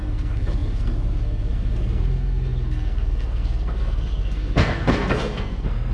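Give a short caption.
Yale forklift's engine running steadily.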